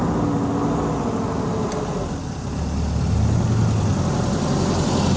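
Suzuki Jimny 4x4's engine running at low speed as the vehicle creeps toward and over the microphone, getting louder and deeper over the second half as it comes close.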